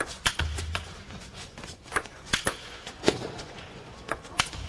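Table tennis rally: a celluloid ball clicking off rubber-faced bats and bouncing on the table, a dozen or so sharp taps at an uneven pace, one louder hit about three seconds in.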